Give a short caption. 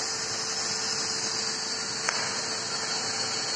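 Steady high hiss with a low steady hum from TIG welding equipment, unchanged throughout.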